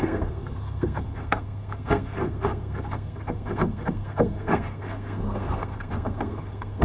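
Irregular light wooden clicks and scrapes from hand work on a clamped wooden stringer being notched, over a steady low hum.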